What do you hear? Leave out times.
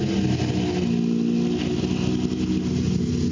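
Lamborghini Huracán LP580-2's 5.2-litre V10 running through a newly fitted Fi Exhaust catless, straight-through valvetronic system. Just after starting it idles steadily.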